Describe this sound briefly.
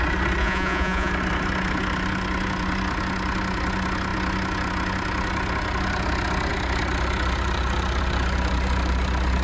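Perkins M130C 130 hp naturally aspirated six-cylinder marine diesel engine idling steadily.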